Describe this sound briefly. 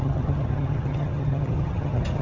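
Custom Harley-Davidson V-Rod's V-twin engine idling with a low, uneven beat.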